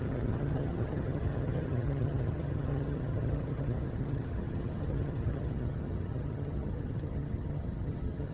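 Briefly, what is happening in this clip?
Car driving on a city street: a steady low rumble of engine and tyres on the road.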